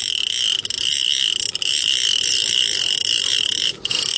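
Accurate two-speed conventional fishing reel being cranked in low gear against a heavy striped bass, a steady high mechanical whir from the reel, with short breaks about four seconds in.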